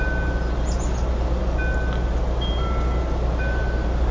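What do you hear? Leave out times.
Soft chime notes ring one at a time at irregular intervals, each a clear single pitch at one of several different pitches, over a low steady hum.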